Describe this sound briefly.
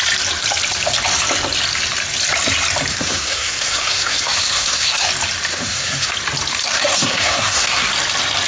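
Water running from a tap into a plastic basin in a sink, with irregular splashes as a sheet of sesame rice paper is dipped and moved through it to soften.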